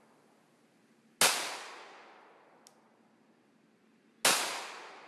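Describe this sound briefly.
Glock 17 9mm pistol firing 115-grain Perfecta full metal jacket rounds in slow aimed fire.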